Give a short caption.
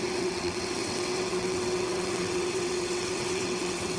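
Airbus A330-300 jet airliner's twin turbofan engines running steadily at low power as it taxis.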